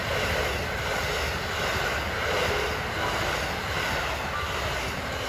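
A ten-car KiHa 85 series diesel multiple unit passing close by at speed: the diesel engines under the cars running and the wheels rolling over the rails in one steady, loud rush.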